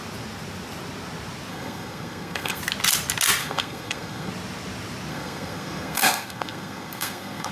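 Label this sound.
airsoft pistol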